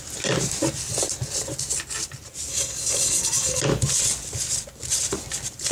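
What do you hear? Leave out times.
Pokémon trading cards being handled and gathered on a tabletop: scattered taps and slides of the card stock.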